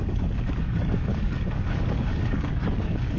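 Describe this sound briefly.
Small Suzuki outboard motor running steadily at trolling speed, mixed with a rough wind rumble on the microphone.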